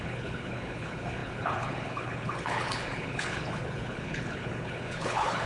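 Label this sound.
fish splashing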